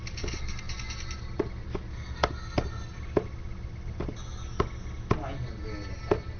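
Irregular taps and clicks, roughly one every half second to a second, from fingers pressing the pads of a button-grid MIDI controller, over a faint held tone.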